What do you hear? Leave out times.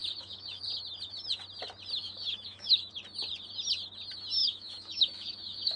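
A box of baby chicks peeping continuously, many rapid high cheeps that slide downward and overlap. A low steady hum runs underneath, with a few soft knocks.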